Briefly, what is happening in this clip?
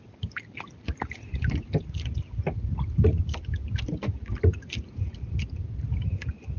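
Water sloshing in a low, uneven rumble, with many irregular knocks and clicks throughout.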